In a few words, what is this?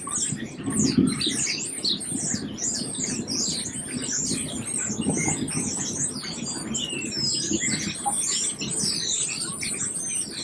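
birds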